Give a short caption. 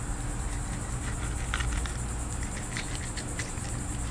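Steady high-pitched insect chorus, with scattered small clicks and crunches of a fillet knife cutting along a mangrove snapper's backbone.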